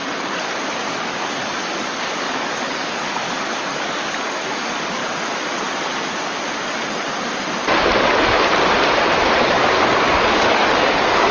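Steady rush of the Salmon River flowing over its rocky riffles. About seven and a half seconds in it jumps louder and fuller, the sound of faster, broken whitewater.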